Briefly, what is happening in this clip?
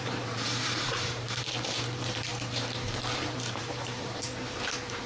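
Scissors snipping open small foil sachets, and the sachets crinkling as they are handled and squeezed, in scattered short crackles and snaps.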